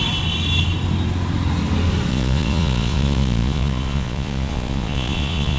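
Steady road traffic noise: a low rumble of passing cars.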